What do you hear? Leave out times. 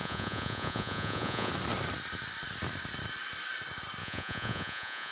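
Electric power tool running at high speed on marble: a loud, steady, high-pitched whine and squeal.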